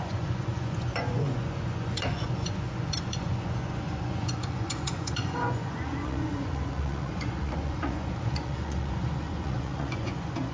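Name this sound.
utensils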